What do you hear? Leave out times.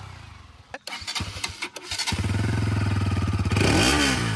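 Yamaha MT-15's 155cc single-cylinder engine idling with two throttle blips.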